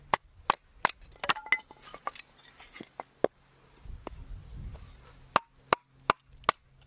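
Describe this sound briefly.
Large chopper knife chopping and splitting a stick of kindling on a wooden chopping block: sharp wooden knocks at irregular intervals.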